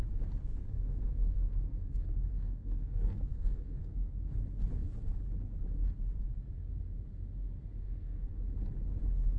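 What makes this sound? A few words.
car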